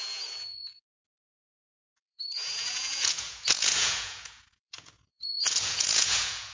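Cordless power driver running a bolt of the cam-chain tensioner into a motorcycle engine's cylinder, in three short runs. The first run is a steady high whine. The second and third are louder and rougher as the bolt draws tight.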